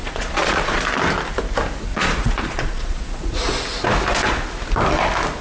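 Irregular series of short knocks and scuffs, one or two a second, with a pause about two and a half seconds in.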